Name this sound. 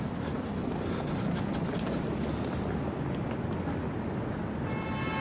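vehicle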